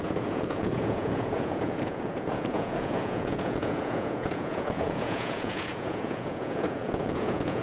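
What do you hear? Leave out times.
Consumer fireworks and firecrackers going off all over a city: many overlapping distant bangs and crackles merge into a continuous din, with sharper single bangs throughout and several brief hisses.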